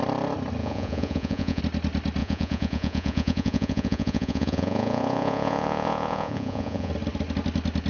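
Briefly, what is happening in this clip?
2008 Kawasaki Ninja 250's parallel-twin engine running.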